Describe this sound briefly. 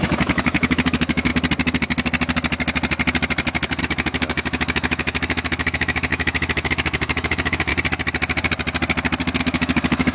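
Yamaha Grizzly ATV's single-cylinder four-stroke engine firing up and settling into a loud, steady idle with a fast, even exhaust pulse. Its aggressive note comes from an exhaust with the spark arrestor removed and the inner part of the muffler tip cut off.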